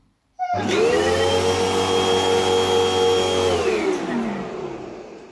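Vacuum cleaner motor switched on: it starts abruptly under a second in and runs steadily with a high whine for about three seconds, then is switched off and winds down with a falling pitch.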